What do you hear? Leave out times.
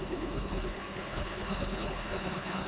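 DeWalt cordless drill running a step bit through the plastic hull of a kayak, a steady motor whine with the bit cutting, widening a hole little by little.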